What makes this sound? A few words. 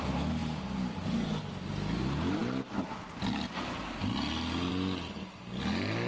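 car exhaust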